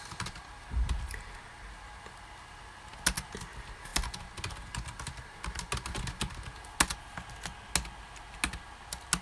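Typing on a computer keyboard: irregular, scattered keystrokes as code is entered, with a soft low bump about a second in.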